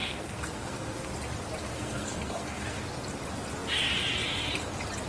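A small songbird bathing in a shallow birdbath, splashing water with its wings in two bursts of about a second each, one at the start and one about three and a half seconds in, with faint drips and ticks of water between.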